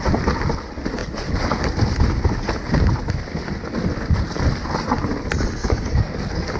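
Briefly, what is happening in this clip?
Mountain bike ridden fast down a rough dirt trail covered in wet leaves: a continuous clatter and rattle of the bike over bumps, with tyres crunching through the leaves and a low rumble underneath.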